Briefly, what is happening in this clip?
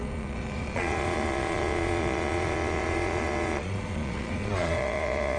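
Small airbrush compressor running with a steady hum, with the hiss of air from the airbrush blowing across wet acrylic paint.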